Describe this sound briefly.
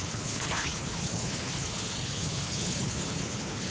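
Steady low rumbling noise, with a few faint brief sounds over it.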